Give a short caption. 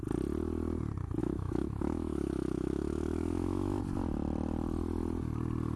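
A 2015 SSR 125cc pit bike's single-cylinder four-stroke engine revving hard under throttle, with several brief dips in the engine note.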